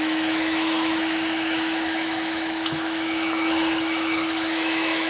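Electric heat gun running at full speed: a steady motor whine over the rush of blown hot air. It is switched off at the very end and its pitch drops as the motor winds down.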